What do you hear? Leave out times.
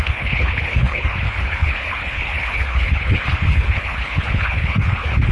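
Outdoor ambience beside a pond: an uneven low rumble that swells and falls in gusts, under a steady high-pitched drone.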